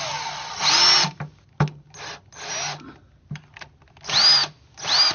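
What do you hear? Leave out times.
Cordless power drill run in several short bursts, the first the longest, its motor whining up and winding down with each trigger pull, boring a stuck rubber pin remnant out of its hole in a wooden instrument frame.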